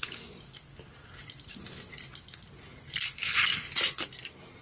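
Adhesive tape being peeled off the load-side terminals of a Leviton GFCI receptacle: faint rustling, then a short stretch of ripping about three seconds in that ends in one sharp snap.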